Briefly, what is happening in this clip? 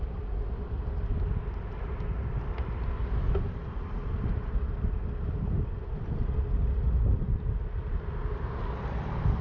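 Wind rumbling on the microphone of a handlebar-mounted camera while riding along a road, with a steady hum underneath and cars passing.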